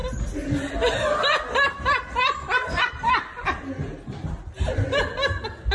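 A person laughing hard in quick repeated bursts, with low bumps from the phone being carried on the move.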